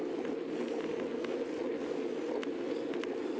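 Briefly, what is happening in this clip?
Steady riding noise of a bicycle moving along a road: a constant rushing hum from the tyres and wind on the microphone, with light ticking from the drivetrain.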